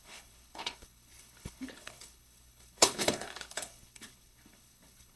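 A few light clicks and knocks over a low steady hum, with a louder cluster of knocks about two and a half seconds in.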